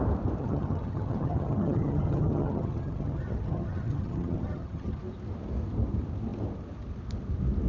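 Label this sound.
thunder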